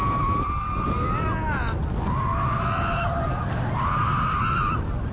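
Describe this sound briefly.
Steel dive coaster train running on its track.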